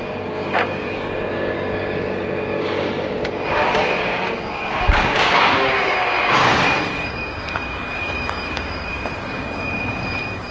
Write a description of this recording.
The beautiful train line between Benevento and Avellino in the rural area of Irpina is threatened to be shut down in October 2012. Also the line between Avellino and Rocchetta is facing its end. The closing of the rail lines is a part of a larger shut down of local public transport in the whole region of Campania. The recordings are from the train station of Altavilla and composed as an homage to the Benevento-Avellino -and Avellino-Rocchetta line. Recorded with a shotgun and a Lavalier microphone.